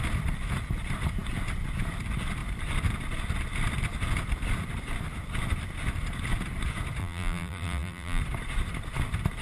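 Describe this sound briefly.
Wind rushing over a GoPro chest camera's microphone on a galloping rider, a steady low rumble, with the Thoroughbred's hoofbeats on the dirt track underneath.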